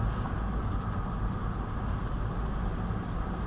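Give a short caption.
Car driving at a steady speed, heard inside the cabin: a constant low rumble of engine and road noise with a steady engine hum.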